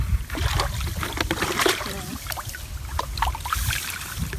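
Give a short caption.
Hands splashing and sloshing in shallow muddy paddy water.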